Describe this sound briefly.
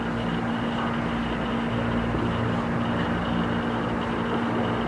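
Steady electrical hum and hiss of room noise, with faint taps and scratches of a marker drawing on a whiteboard and a couple of soft clicks.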